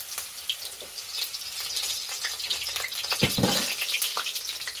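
Batter fritters of baagher doga (tiger leaf stems) deep-frying in hot oil in a karahi, sizzling with a rapid crackle of small pops. A brief lower sound comes about three and a half seconds in.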